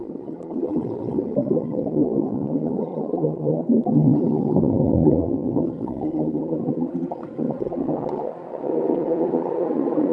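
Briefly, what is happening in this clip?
Muffled underwater gurgling and rumbling with a few faint steady tones running under it, an underwater soundscape.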